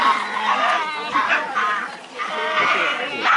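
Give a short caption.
Tasmanian devils growling and screeching in wavering, rising and falling calls as they squabble, a sign of agitation that may be over territory or over someone coming close to their den.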